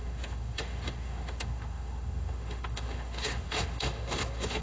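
Small, irregular metallic clicks and ticks of a nut and washer being turned by hand onto a fan mounting bolt, with the clicks coming thicker a little past halfway.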